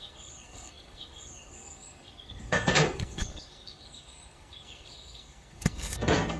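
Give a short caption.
A few short sharp knocks and clicks over faint bird chirps.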